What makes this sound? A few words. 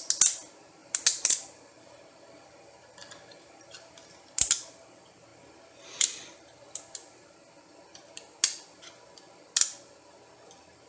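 plastic snapping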